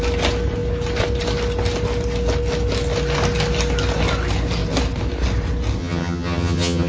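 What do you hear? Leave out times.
A cat feeding from its bowls: a steady run of small, irregular clicks and crunches from its mouth and the bowl, over a constant low hum.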